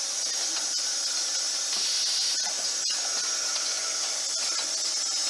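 Vibratory bowl feeder running, a dense steady hissing rattle of small metal rivets vibrating around the bowl, with a faint low hum and a few sharp clicks from the machine.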